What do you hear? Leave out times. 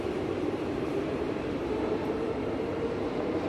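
Madrid Metro trains: one pulls out with its electric traction-motor whine climbing in pitch as it speeds up, over a steady rumble of wheels on rail.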